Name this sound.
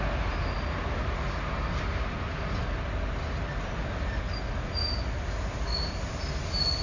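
freight train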